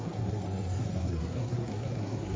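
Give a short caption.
MTR Tsuen Wan Line train heard from inside the carriage as it slows along the platform and comes to a stop: steady running and braking noise with low level tones.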